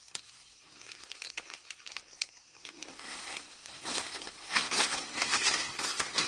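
Footsteps crunching through dry leaf litter and brushing through leafy undergrowth, an irregular crackling rustle that grows louder about halfway through; only faint scattered leaf crackles before that.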